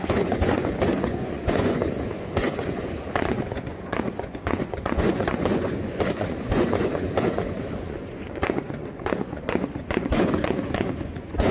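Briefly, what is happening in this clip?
A 36-shot 500 g fireworks cake firing: a rapid, unbroken run of sharp shots and aerial bursts.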